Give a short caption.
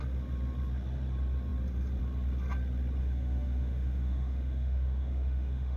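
Yanmar B2-5 mini excavator's 1.1 L three-cylinder diesel running steadily under hydraulic work.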